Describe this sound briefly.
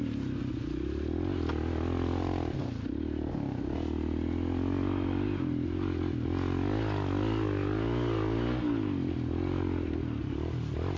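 Kawasaki KLX pit bike's small four-stroke single-cylinder engine running continuously under load, its revs rising and falling over and over with the throttle. Heard from the rider's seat, with the bike clattering over bumps.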